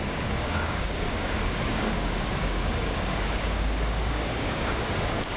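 Steady rush of river water, with a low rumble of wind on the microphone.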